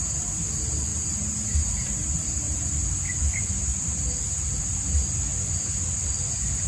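Steady high-pitched drone of insects, with a fainter insect chirp pulsing underneath, over a low rumble.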